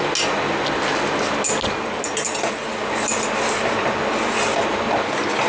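A steel spoon clinking against a stainless-steel pot while thick rice kheer is stirred: about ten light, scattered clinks over a steady hiss.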